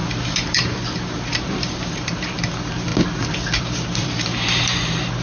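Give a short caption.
Plastic LEGO bricks clicking irregularly as they are pressed together, pulled apart and set down on a hard tabletop, over a low steady hum.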